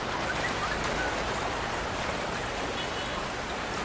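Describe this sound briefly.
Muddy river swollen by heavy rains rushing past its bank.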